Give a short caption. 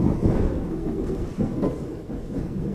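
Train running on rails, heard from inside the carriage: a steady rumble with the clickety-clack of wheels over rail joints.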